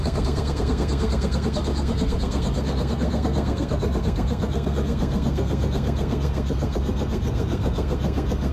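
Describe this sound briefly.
Robinson R44 Raven II helicopter's rotor chopping steadily over its running piston engine as it sets down at the fuel pad.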